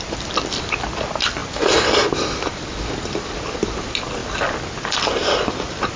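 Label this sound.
chewing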